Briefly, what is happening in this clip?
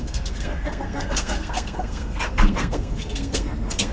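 Chickens clucking and murmuring low as they go up to roost on a bamboo perch ladder, with scattered clicks and wing flutters.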